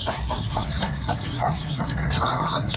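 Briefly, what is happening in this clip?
Chicks peeping in a rapid, unbroken series of short high calls.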